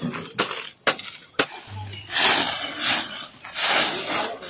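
Dry grass and leaves being pulled and handled: a few sharp snaps about every half second, then three loud rustling swishes in the second half.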